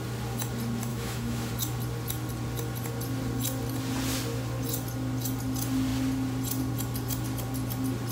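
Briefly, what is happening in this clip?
Grooming scissors snipping through a poodle puppy's coat.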